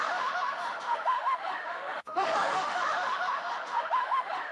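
Canned audience laughter: many people laughing together, cutting out for a moment about two seconds in and starting again.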